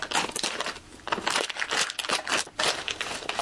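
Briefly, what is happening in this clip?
Plastic candy packet crinkling in irregular crackles as it is pulled open by hand.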